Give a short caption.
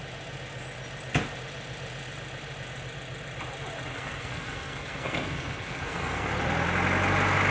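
A diesel engine idles steadily, with a few sharp clicks.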